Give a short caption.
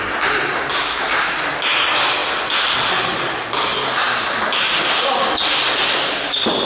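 A table tennis rally.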